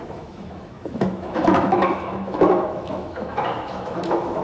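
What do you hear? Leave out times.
Knocks and clatter of a heavy wooden door being opened and chairs being moved about.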